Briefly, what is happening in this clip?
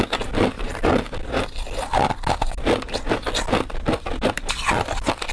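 Pink freezer frost and hard ice being bitten and chewed right at close lapel microphones: a dense, continuous crunching and crackling that never lets up.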